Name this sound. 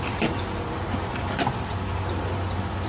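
outdoor ambience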